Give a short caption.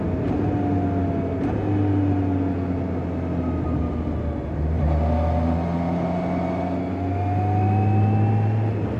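Kawasaki Z H2 SE's supercharged inline-four engine running at low road speed, its pitch sliding down and back up several times as the rider eases off and rolls on the throttle.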